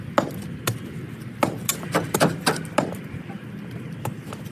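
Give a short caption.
Flat-bladed spade digging into sod and soil, irregular sharp clicks and knocks as the blade strikes the ground and small stones.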